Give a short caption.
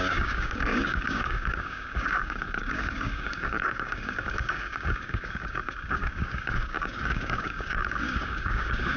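Dirt bike engine revving up and down again and again while riding a rough trail, with frequent knocks and rattles.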